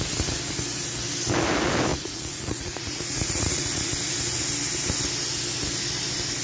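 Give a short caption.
Compressed air blasting from a blow gun on an air hose, a loud steady hiss as dust is blown out of an air compressor. Late on the blast thins to a higher, lighter hiss.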